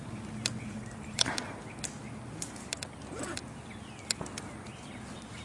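Scattered sharp snaps and clicks of airsoft gunfire and BBs striking nearby, coming at irregular intervals with gaps of up to a second.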